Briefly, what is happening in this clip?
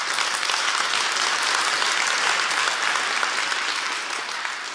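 Audience applauding.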